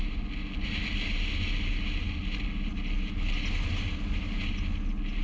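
LM 24 motorsailer's engine running steadily under way, a low hum, with a hiss of wind and water over it from about half a second in.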